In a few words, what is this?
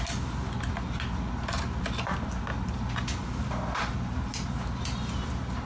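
RAM module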